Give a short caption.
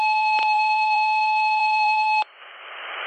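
Fire dispatch paging tones over a radio: the tail of a lower tone.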